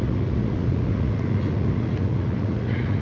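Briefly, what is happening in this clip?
A wooden stick striking the shell of a cooked mud crab to crack it open.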